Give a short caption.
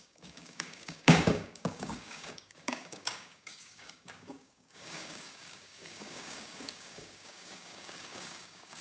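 Cardboard parcel being opened by hand: the packing tape is cut and pulled away and the flaps are pushed open, in irregular scrapes and rustles with a few sharp, loud noises.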